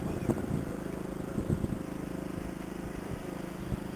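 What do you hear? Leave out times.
A truck engine idling steadily, with a few faint knocks along the way.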